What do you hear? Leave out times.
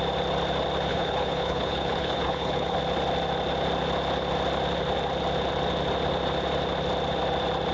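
Rotax 912 flat-four aircraft engine catching on a choked cold start and settling into a steady idle.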